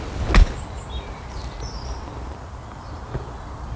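A 4-iron striking a golf ball once, a single sharp click about half a second in, followed by quiet open-air background.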